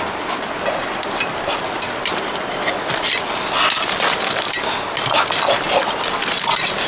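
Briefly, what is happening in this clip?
Dry leaves and twigs crackling and snapping as people walk and push through brittle undergrowth.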